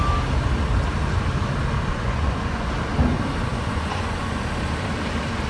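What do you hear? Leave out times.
Truck-yard background noise.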